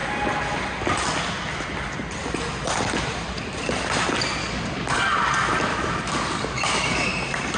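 Badminton rally: a series of sharp racket-on-shuttlecock hits a second or more apart, the loudest about two and a half seconds in, with short squeaks of court shoes on the floor between them.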